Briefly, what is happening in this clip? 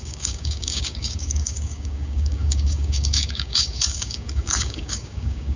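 Hard-boiled egg shell being peeled by hand: faint, irregular crackles and clicks as the cracked shell breaks into flakes and pulls away.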